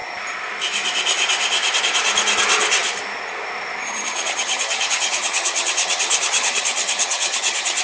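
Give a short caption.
Fresh ginger grated on a flat metal grater: two bouts of quick, even rasping strokes with a short pause between them.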